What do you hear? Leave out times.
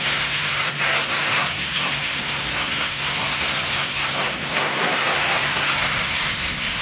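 High-pressure washer jet hissing steadily as it blasts dirt off a truck tyre, wheel and wheel arch, with a steady low hum underneath.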